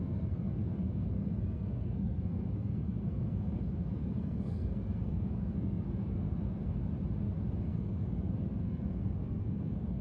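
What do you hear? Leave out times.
Steady low cabin rumble inside an Embraer E175 regional jet, heard from a window seat.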